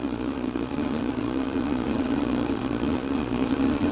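Steady low hum with faint hiss and no voice: the silent line of an answered incoming call.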